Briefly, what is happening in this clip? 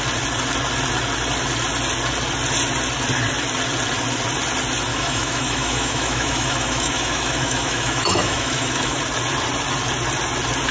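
Chicken and peppers sizzling steadily in a frying pan on a gas stove.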